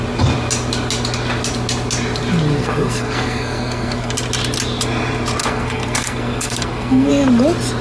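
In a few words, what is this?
cutlery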